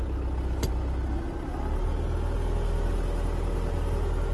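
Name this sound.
tractor engine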